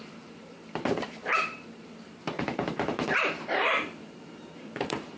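Miniature Schnauzer puppy barking: about four short, high-pitched yappy barks over a few seconds.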